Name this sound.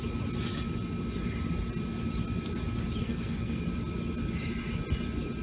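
ambient noise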